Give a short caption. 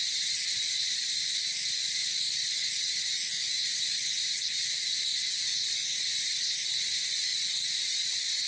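Steady, high-pitched insect chorus of cicadas or crickets buzzing without a break.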